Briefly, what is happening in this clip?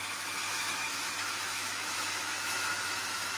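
Treadmill motor and belt running under a Lego Technic hovercraft model.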